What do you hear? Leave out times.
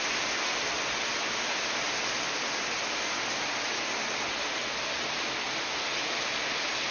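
Heavy rain falling steadily.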